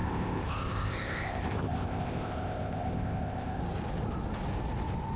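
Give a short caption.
Go-kart engine running hard at high revs, heard onboard. Its high whine dips and climbs again several times as the kart slows for corners and accelerates out, over a steady noisy rush.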